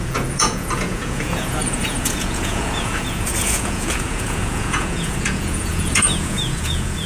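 Two sharp clinks, one just after the start and one near the end, from hand tools worked at the front wheel and suspension of a Suzuki Jimny Katana, over a low steady hum. Short high chirps of small birds come in between.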